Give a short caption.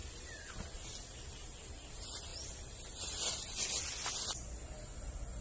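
Steady high-pitched drone of insects.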